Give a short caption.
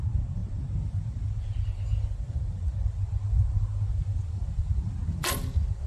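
A single shot from a barebow recurve (Gillo GT riser, Win & Win NS-G limbs).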